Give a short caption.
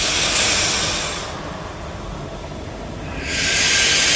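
Steady hiss of background recording noise with no speech.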